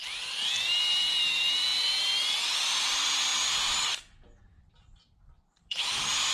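Power drill run twice in long bursts, driving HeadLOK structural wood screws. Its whine rises in pitch during each run, and the second run starts near the end after a short pause.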